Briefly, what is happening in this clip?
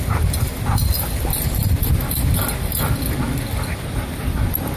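Wind buffeting the microphone, a low uneven rumble, with faint scattered ticks and rustles from dogs running on grass.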